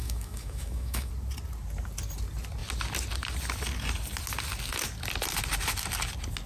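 Plastic food packet crinkling and tearing as it is handled and opened, with irregular small crackles and a couple of sharper ones about five seconds in, over a low steady rumble.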